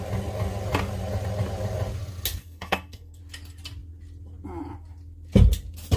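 Clicks and knocks of a plastic tub being handled against a stand mixer's steel bowl as butter is scraped out into the flour, with a heavier low thump near the end.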